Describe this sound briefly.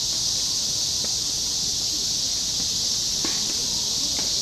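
Steady, high, hissing chorus of insects.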